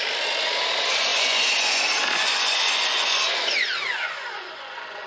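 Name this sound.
mitre saw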